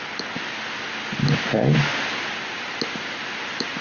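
Three faint, sharp single clicks of a computer mouse button, one shortly after the start and two close together near the end.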